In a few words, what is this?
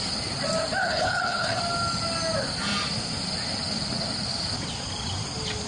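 rooster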